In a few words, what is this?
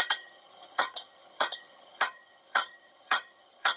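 hammer and anvil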